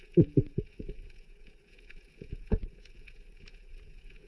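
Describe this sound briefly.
Underwater sound picked up by a GoPro in its housing.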